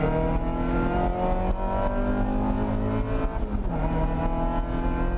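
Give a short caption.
Mazda Miata race car's four-cylinder engine heard from inside the cabin under hard track driving: the engine note climbs repeatedly under acceleration and falls away under braking.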